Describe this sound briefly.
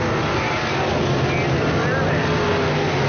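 A field of IMCA Modified dirt-track race cars with V8 engines running at racing speed. The engine notes rise and fall continuously as the cars lap the oval and pass through the turns.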